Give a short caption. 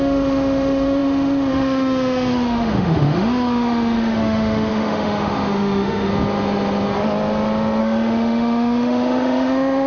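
Suzuki GSX-R1000 inline-four engine heard from on board the moving motorcycle.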